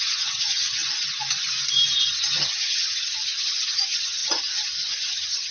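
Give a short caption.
Diced pumpkin, potato and onion frying in oil in an aluminium kadai.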